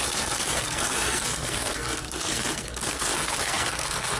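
Clear plastic bag crinkling and rustling irregularly as small packets of diamond-painting drills are pushed back into it by hand.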